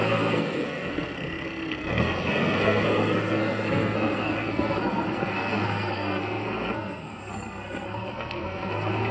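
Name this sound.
backhoe loader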